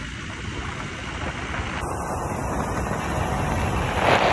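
Road and wind noise from a moving vehicle: a steady low rumble with wind on the microphone. The sound changes abruptly about two seconds in, and a louder hiss of wind swells near the end.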